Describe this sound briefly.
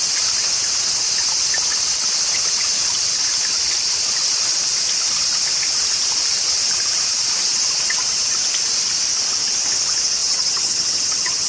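A steady, high-pitched chorus of summer insects, with faint trickling water under it and scattered small ticks.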